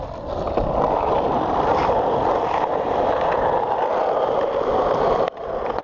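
Skateboard wheels rolling on concrete, a steady rumble that breaks off for a moment about five and a half seconds in as the board leaves the ground for a trick.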